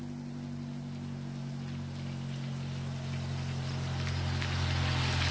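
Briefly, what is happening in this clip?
Engine of a vintage 1930s-style car towing a teardrop trailer, running at a steady low speed as it drives slowly up to and past the listener, growing louder as it nears.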